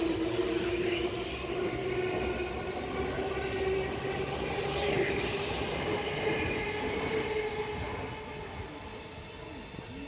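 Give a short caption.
JR East E233 series 2000-subseries electric commuter train pulling away and accelerating past.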